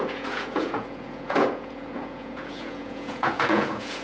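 A thin plastic freezer bag being handled and pulled open: light rustling with a few sharp crackles, one about one and a half seconds in and two close together near the end.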